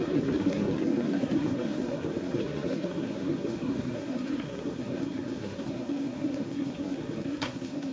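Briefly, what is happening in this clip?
VAVA 1.7-litre stainless steel electric kettle heating water to a boil: a steady low rumble that slowly fades.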